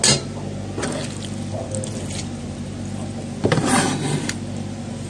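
A kitchen knife knocks once sharply on a plastic cutting board. About four seconds in comes a short spell of rubbing and scraping as sliced mushrooms are pushed together on the board.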